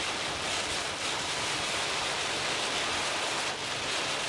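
Steady rushing wind noise on the microphone of a moving motorbike, with a faint low engine hum underneath.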